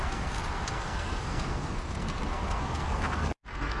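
Steady wind and road noise on the microphone of a bicycle being ridden along a road with car traffic. The sound cuts out for a split second near the end.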